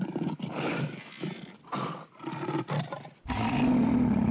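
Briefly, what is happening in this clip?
Lion roaring: a run of short calls.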